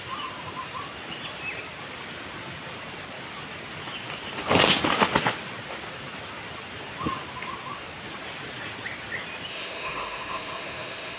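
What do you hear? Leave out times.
Red junglefowl roosters clashing.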